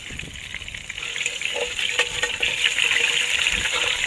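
Hot oil sizzling and crackling as flour-dredged snail meat fries in a cast iron skillet over a campfire, growing louder about two seconds in as more pieces go in.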